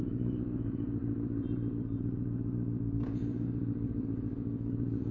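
Benelli 600i's inline four-cylinder engine idling steadily, with an even, fast exhaust pulse and no revving.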